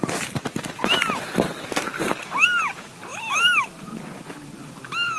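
Young Himalayan and Persian kittens mewing: about four short, high-pitched mews, each rising and falling in pitch, with a couple of sharp clicks about a second in.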